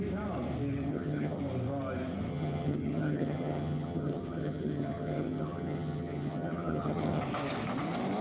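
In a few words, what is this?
race car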